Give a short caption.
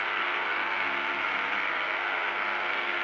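Paramotor engine and propeller running steadily at cruise power in flight: a loud, even engine tone that holds the same pitch throughout, with rushing air beneath it.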